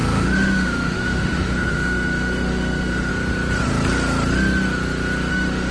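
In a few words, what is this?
pressure washer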